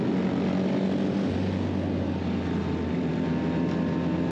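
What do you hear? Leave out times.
Motorcycle engine running at a steady pitch under a wash of wind noise.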